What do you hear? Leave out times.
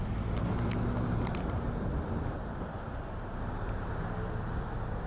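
A car driving in city traffic: steady engine and road rumble with a low hum.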